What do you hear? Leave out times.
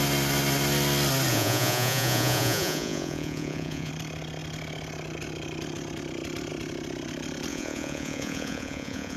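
Two-stroke chainsaw cutting into a cedar log under load.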